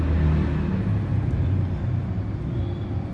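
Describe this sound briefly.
Steady low rumble in the background, like road traffic or an idling vehicle, with no speech.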